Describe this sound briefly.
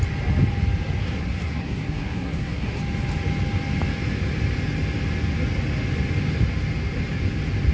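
Steady low hum of a Boeing 777-300ER cabin parked at the gate.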